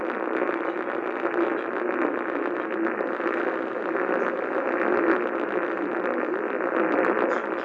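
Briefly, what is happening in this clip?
Steady static hiss from an AM radio tuned to 1430 kHz, with no programme audio coming through, just noise with a few faint crackles.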